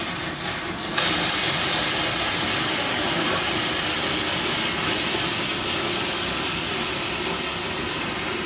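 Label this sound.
filling machine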